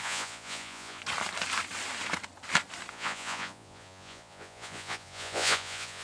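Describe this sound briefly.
Rustling and crinkling of camping gear being handled: a foil-faced insulating mat and an inflatable sleeping pad being spread and slid onto a camp bed, in a run of irregular scrapes and crackles.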